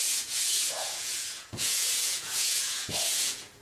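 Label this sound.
pole sander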